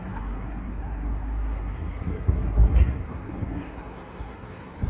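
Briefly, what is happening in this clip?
Outdoor street ambience.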